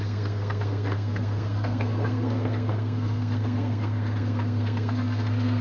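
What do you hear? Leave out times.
Miniature train's engine running with a steady low drone.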